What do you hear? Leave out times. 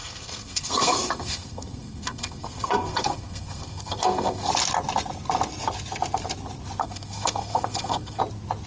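Scattered light clinks, taps and rubbing as gloved hands work a metal oil filter adapter and its mounting bolts up into position against the engine block, over a faint steady hum.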